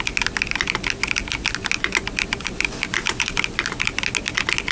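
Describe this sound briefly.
Continuous fast typing on a Monstar Gear Aqua 67 mechanical keyboard with a transparent housing and clear keycaps.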